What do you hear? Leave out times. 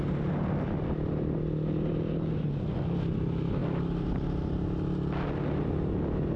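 Motorbike engine running steadily while riding, its note dipping briefly a few times, over rushing wind on the microphone.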